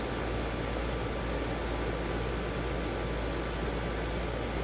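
Residential R-410A air-conditioning condensing unit running steadily, compressor and condenser fan together, with a steady low rumble.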